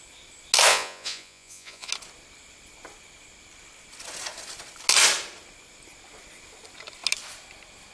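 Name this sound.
air rifle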